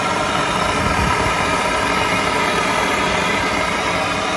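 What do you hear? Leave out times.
A motor running steadily, a continuous droning hum made of several tones that barely changes.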